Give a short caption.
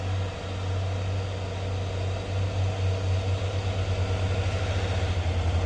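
Heavy diesel truck engines working hard up a steep climb, among them a laden Isuzu dump truck.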